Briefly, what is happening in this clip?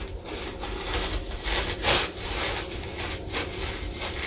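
Repositionable double-sided adhesive sheet (glitter peel vinyl) being peeled off a glitter-coated tumbler.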